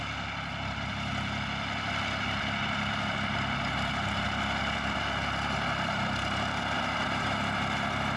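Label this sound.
tractor engine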